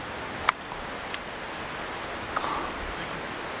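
Steady outdoor background hiss on a forest trail, with two short sharp clicks about a second in and again about half a second later.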